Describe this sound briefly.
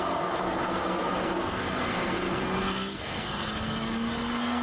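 BMW N54 twin-turbo inline-six heard from inside the engine bay, its intake rushing.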